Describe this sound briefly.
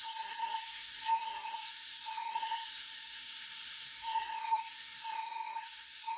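Building fire alarm sounding its evacuation tone: short beeps of one pitch, mostly in groups of three, with a pause between groups. Under it, sausage sizzles steadily in a frying pan.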